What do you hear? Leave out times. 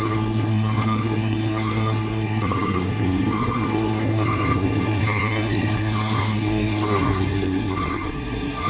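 A heavy diesel truck engine running under load.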